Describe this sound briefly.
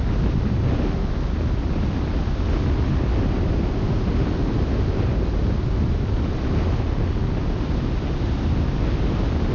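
Steady wind buffeting the microphone over the continuous rush of open-sea waves, with a faint steady hum underneath.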